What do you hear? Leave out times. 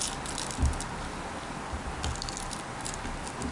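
Fingers handling raw pork belly and green onion pieces on a wooden cutting board, rolling the meat around the onion: soft, sticky, crinkly handling noises with scattered small clicks and one soft knock on the board, over a steady background hum.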